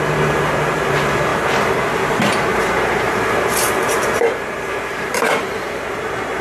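Three sharp clinks of kitchenware, a dish or utensil knocking on a hard surface: one about two and a half seconds in, then two close together a second apart, over a steady background hum.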